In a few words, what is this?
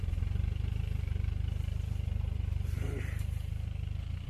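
SUV engine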